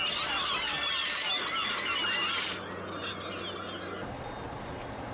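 A flock of gulls calling, many overlapping squawks, cutting off abruptly about two and a half seconds in. Then a low steady drone of a car's engine heard from inside the cabin.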